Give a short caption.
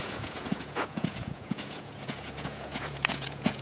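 Hoofbeats of a yearling warmblood filly trotting loose on sand arena footing, an irregular run of soft footfalls.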